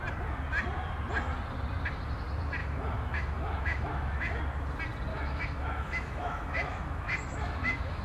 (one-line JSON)
{"title": "Werden, Essen, Deutschland - essen, werden, brehm island", "date": "2014-04-18 15:00:00", "description": "Auf dem Fussweg an der Stadtmauer. Der Klang der Enten, Fussgänger und ein bellender Dackel an einem sonnigen aber windigem Tag.\nProjekt - Stadtklang//: Hörorte - topographic field recordings and social ambiences", "latitude": "51.39", "longitude": "7.00", "altitude": "52", "timezone": "Europe/Berlin"}